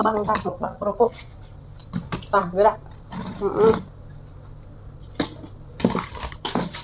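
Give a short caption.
Hands handling large crisp kerupuk crackers and picking food off a ceramic plate.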